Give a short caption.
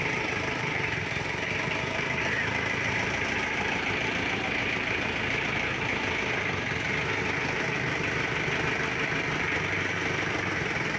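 An old jeep's engine running steadily at low speed as it crawls along a rough dirt track.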